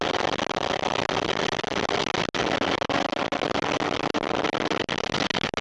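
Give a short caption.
Formula Vee race car's air-cooled Volkswagen flat-four engine running hard at racing speed, heard from the cockpit. Its pitch climbs slowly several times as the car accelerates, dropping back at each shift or lift.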